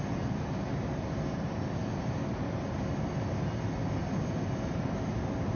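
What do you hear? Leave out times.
Loud, steady din of industrial processing machinery running, a broad unbroken rumble with a few faint steady tones over it.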